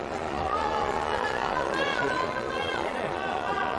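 Indistinct chatter of several people talking at once, with no clear words, at a steady level.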